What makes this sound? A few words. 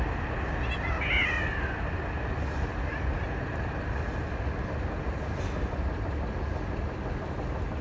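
cat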